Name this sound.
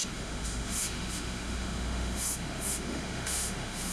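aerosol spray can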